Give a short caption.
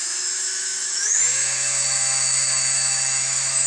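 Align T-Rex 250 DFC Pro electric RC helicopter spooling up and flying. After a few faint clicks.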